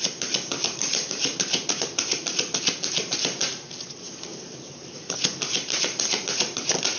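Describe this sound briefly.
A deck of tarot cards shuffled by hand.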